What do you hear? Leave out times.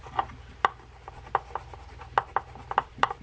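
Small hand tool scraping and rubbing grime off the metal handle arm of a vintage big-game fishing reel, in short irregular strokes with the odd sharp click.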